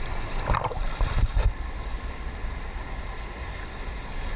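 Wind buffeting the microphone over shallow sea water, a steady low rumble, with a few short splashes or knocks about a second in from people wading and handling a fishing net.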